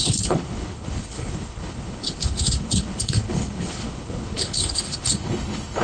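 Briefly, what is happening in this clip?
Scissors cutting through woven fabric: quiet groups of crisp snips.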